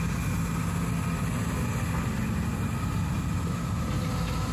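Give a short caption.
Link-Belt 250 X4 long-front excavator's diesel engine running steadily under hydraulic load as the upper structure swings and the long boom and bucket move.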